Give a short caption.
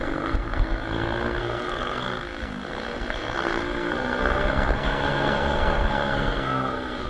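A racing pit bike's single-cylinder four-stroke engine at high revs, heard from on board. The pitch climbs and falls again and again as the rider accelerates through the gears, shifts, and backs off for turns and jumps.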